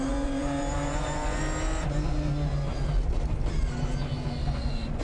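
In-car sound of a BMW 325 Group A rally car's straight-six engine under hard acceleration: its pitch climbs for about two seconds, breaks at a gearshift, then pulls again, with a brief lift about three seconds in.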